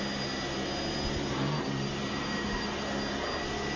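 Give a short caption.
Bagged upright vacuum cleaner running, a steady motor noise with a thin high whine over a low hum.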